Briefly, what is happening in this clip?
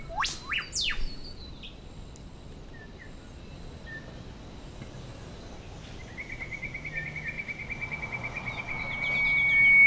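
Several birds calling outdoors: bursts of quick chirps.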